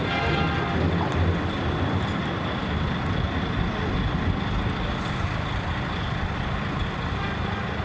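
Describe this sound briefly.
Diesel truck engines running.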